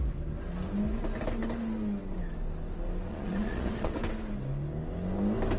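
Turbocharged Honda Civic engine heard from inside the cabin while driving, its pitch rising and falling several times as it revs up and drops back.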